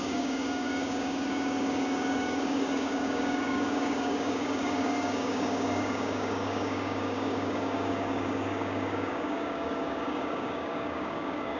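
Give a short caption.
SNCF electric locomotive hauling Corail coaches passing slowly close by, with a steady hiss and hum.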